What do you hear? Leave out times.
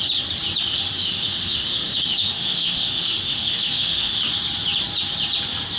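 A large flock of four-day-old chicks peeping continuously: many short, high chirps, each falling in pitch, overlapping without a break.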